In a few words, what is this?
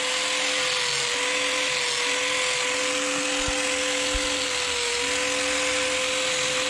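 angle grinder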